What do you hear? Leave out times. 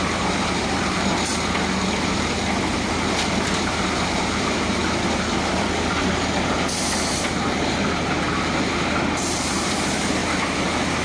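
Tractor-driven transit concrete mixer running, its engine turning the drum while wet concrete sits in the discharge chute: a steady, loud heavy mechanical rumble. Short bursts of high hiss come through it several times.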